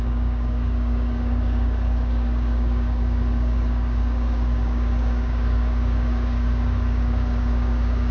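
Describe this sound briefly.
Steady mechanical hum with a low rumble and a constant tone.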